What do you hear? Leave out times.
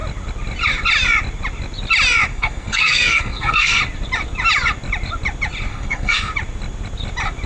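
A small flock of jackdaws calling.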